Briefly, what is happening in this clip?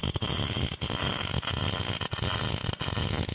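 MIG welder arc crackling steadily as one continuous bead is run on quarter-inch steel plate.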